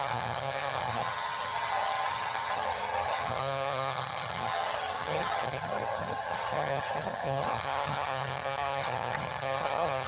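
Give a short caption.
Small chainsaw running at high revs while cutting into a tree trunk.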